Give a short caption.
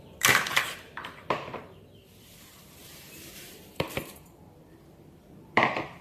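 Sharp clinks and knocks of kitchenware against a glass mixing bowl.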